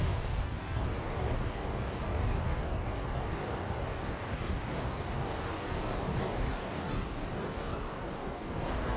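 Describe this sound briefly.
Sea surf breaking and washing over rocks, with wind buffeting the microphone as a heavy low rumble.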